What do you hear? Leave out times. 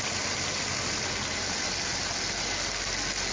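Small waterfall splashing down a rock face onto stones: a steady rush of falling water.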